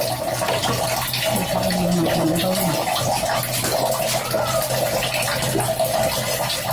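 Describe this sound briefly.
Water pouring into a plastic washbasin.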